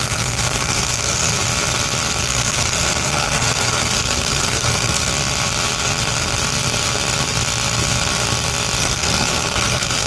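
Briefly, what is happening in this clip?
MIG welder arc crackling and hissing as it lays beads on the steel ram mount.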